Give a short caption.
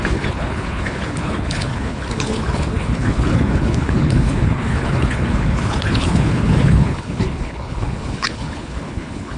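Sea water sloshing and splashing with wind rumbling on the microphone.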